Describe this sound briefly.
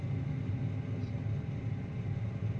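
Claas Axion 850 tractor's six-cylinder diesel engine running steadily under load while it pulls a Kuhn Varimaster reversible plough through the soil.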